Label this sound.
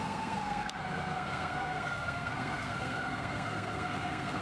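motorcycle engine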